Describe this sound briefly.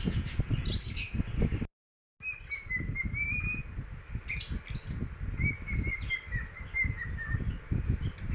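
Cockatiel whistling and chirping.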